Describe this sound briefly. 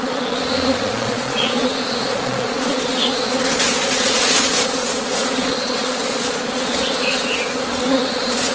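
Honeybees buzzing steadily around a hollow-log hive as bees from separate colonies are scooped in by hand and combined into one colony.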